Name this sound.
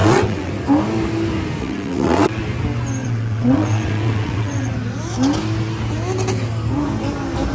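car engine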